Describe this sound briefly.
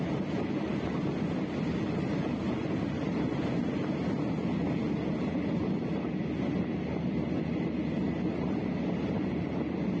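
Passenger train running at speed, heard from inside the carriage: a steady rumble of wheels and wind through the open window, with a faint steady high whine.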